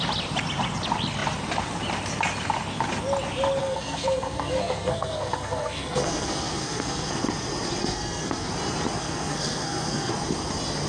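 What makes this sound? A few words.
footsteps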